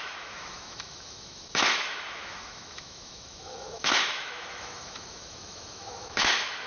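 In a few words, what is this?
CO2 revolver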